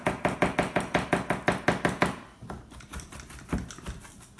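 Chef's knife chopping fresh flat-leaf parsley on a cutting board: quick, even strokes, about eight a second, that stop about halfway through, followed by a few scattered lighter taps.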